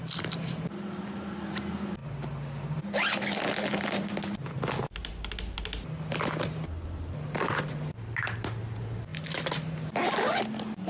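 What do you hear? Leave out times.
Intermittent rustling and crinkling of fabric and plastic as a nylon bag and a clear plastic zip pouch are handled and packed.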